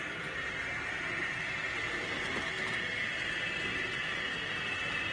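Märklin H0 model freight train running on the layout's track, its wheels and motor making a steady whirr that grows slowly louder as the Vossloh G 2000 diesel locomotive approaches.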